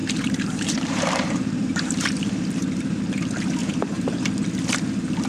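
Water sloshing and trickling in a plastic gold pan as concentrate is swirled, over a steady engine hum.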